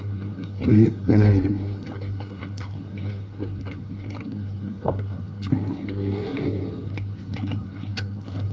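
A man chewing a mouthful of food with his mouth closed, close to the microphone: soft wet mouth clicks and smacks, with a louder cluster about half a second in. A steady low hum runs underneath.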